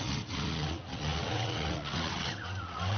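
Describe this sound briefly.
Monster truck's V8 engine with open headers revving hard in repeated surges, the pitch climbing and dropping over and over as the truck is driven through a wheelie.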